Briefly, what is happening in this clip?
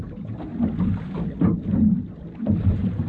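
Aluminium dinghy being rowed across calm water.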